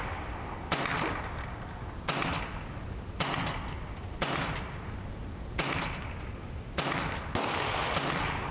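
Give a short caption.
Semi-automatic fire from an AR-15 rifle running a CMMG .22 LR conversion kit.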